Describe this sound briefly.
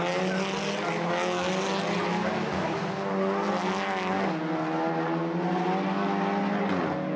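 Audi Sport TT Cup race cars' turbocharged four-cylinder engines running hard, the pitch rising and falling as the cars brake and accelerate through a hairpin.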